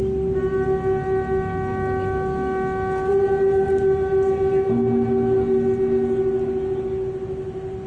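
Conch shell trumpet blown in a long held note, with a lower second tone sounding at the start and again about halfway through; the note fades away near the end.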